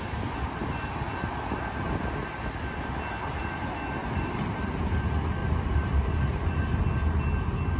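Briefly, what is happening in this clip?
Freight cars rolling through a road grade crossing with a low rumble and wheel clacks over the rails, while the crossing bell rings steadily.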